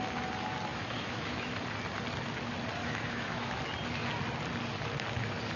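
Steady rain falling, an even soft hiss, with a few faint sharp ticks.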